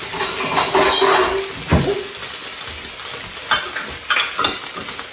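Kitchenware being handled on a counter: a sharp knock, then a metal clatter with a brief ring about a second in and a thud just after, followed by a few lighter clicks.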